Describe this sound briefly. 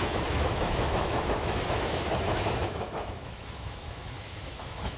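Long freight train of container flatcars running past at speed: a loud, steady rumble and clatter of wheels over the rails.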